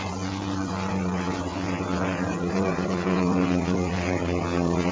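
A motor engine running steadily, its pitch shifting slightly up and down.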